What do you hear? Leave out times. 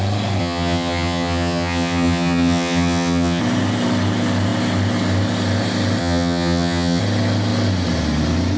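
Tuned drag-racing pickup truck engines running hard, held at steady high revs for long stretches, as in a burnout.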